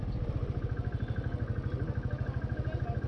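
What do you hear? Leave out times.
Motorcycle engine running under way, a steady rapid firing pulse.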